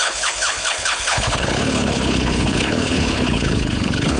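Engrich ART 1200cc 360° parallel-twin motorcycle engine being started: the starter cranks it in quick, even pulses, and about a second and a half in the engine catches and settles into a steady run.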